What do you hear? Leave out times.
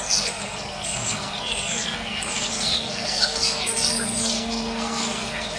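A flock of songbirds calling together: many short, falling whistles and chirps overlapping continuously. A faint steady low hum runs underneath.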